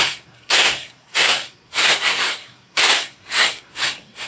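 Uncooked rice grains swishing and rattling in about eight short, even strokes, a little under a second apart.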